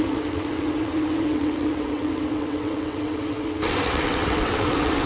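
Jet airliner's engines running at low power as it taxis: a steady hum with a constant low tone. About three and a half seconds in, the sound changes abruptly to a wider, slightly louder engine rush.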